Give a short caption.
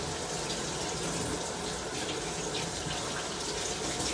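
Kitchen tap running into the sink as cherry tomatoes are rinsed under it, with a couple of light knocks.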